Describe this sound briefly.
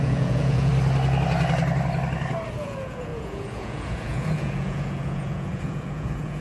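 Heavy cab-over diesel truck with a drawbar trailer driving past.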